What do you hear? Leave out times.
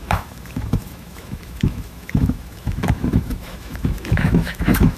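Samoyed puppy chewing and mouthing up close, making irregular wet clicks and scratchy rustles.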